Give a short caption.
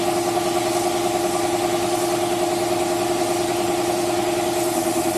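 Spray-painting rig running steadily: a constant motor hum with the hiss of a paint spray gun laying a coat of red paint onto a car body.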